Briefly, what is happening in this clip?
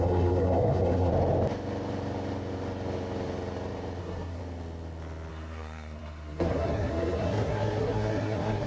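Single-engine piston light aircraft's engine and propeller droning steadily in the cockpit in cruise.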